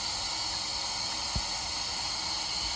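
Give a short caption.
Bathroom sink faucet running a steady thin stream into the basin.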